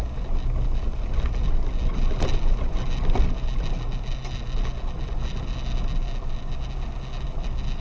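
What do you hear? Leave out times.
Car driving slowly on a dirt road, heard from inside the cabin: a steady low rumble of engine and tyres, with a few faint knocks from bumps in the road.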